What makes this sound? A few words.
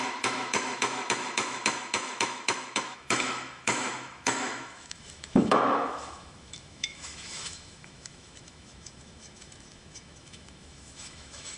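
hammer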